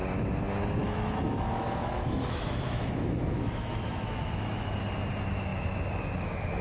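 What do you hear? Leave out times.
Yamaha MT-09's inline-three engine pulling the motorcycle along at road speed, under a steady rush of wind and road noise.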